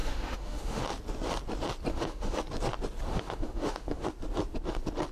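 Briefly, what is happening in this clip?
Chewing powdery ice dusted with matcha powder.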